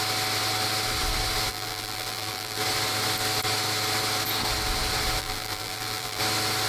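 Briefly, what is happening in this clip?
Low steady hiss and electrical hum, with a few soft knocks and one sharp click as bread pieces are turned over in the frying pan.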